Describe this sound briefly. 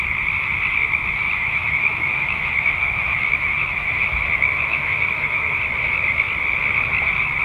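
A dense chorus of many frogs calling at once: a steady, unbroken wall of high-pitched calls that never pauses.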